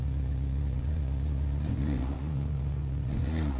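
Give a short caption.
BMW N20 2.0-litre turbocharged four-cylinder in an F30 3 Series, heard at the tailpipes of a Fi aftermarket valved exhaust.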